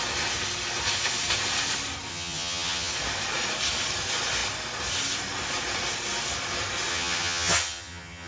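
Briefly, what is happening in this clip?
Oxy-fuel cutting torch hissing steadily as it cuts through rusted steel rocker-panel sheet metal on a race car chassis.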